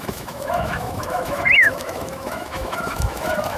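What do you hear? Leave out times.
Merino sheep milling on dry dirt, their hooves shuffling and pattering faintly.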